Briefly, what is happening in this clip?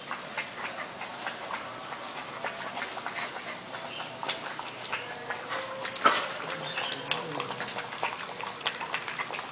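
Golden retriever puppies, about six weeks old, playing and scuffling on grass: a busy run of small rustles, clicks and soft puppy noises, with a few sharper clicks.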